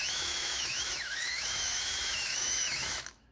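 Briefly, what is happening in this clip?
Power drill boring a large hole through the flattened end of a copper pipe held in a vise.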